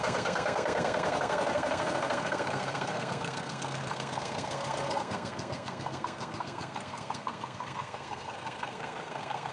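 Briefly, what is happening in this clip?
Vintage tractor engines chugging as the tractors drive past one after another, with an evenly pulsing exhaust beat.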